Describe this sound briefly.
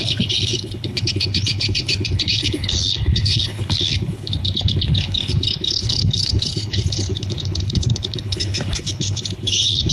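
A small engine running steadily with a fast, even pulse, with birds chirping over it.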